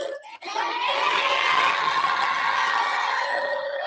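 A classroom of children cheering and shouting together over a video call, a burst of thanks; the noise swells up about a second in and stays loud.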